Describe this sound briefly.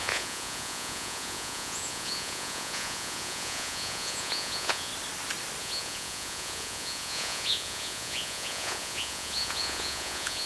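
Small birds giving short, high chirps at irregular intervals over faint steady background noise.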